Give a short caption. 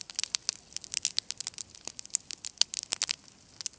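A bonfire of painted canvases and their wooden frames crackling, with dense irregular snaps and pops throughout.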